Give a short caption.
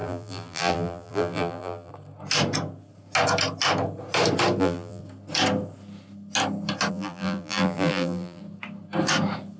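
Drum keys turning the tension rods of a snare drum a quarter turn at a time to tighten the top head: a run of irregular metal clicks and creaks as each rod is turned.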